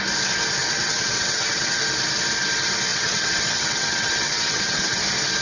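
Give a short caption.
CNC milling machine running a program with a steady machine hum.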